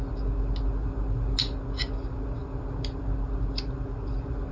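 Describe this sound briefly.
Small plastic clicks from a small black plastic piece being handled and snapped together.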